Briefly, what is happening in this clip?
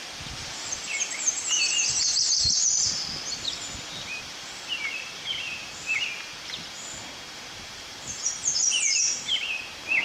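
Songbirds singing.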